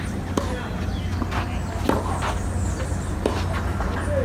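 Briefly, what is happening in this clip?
Tennis rally.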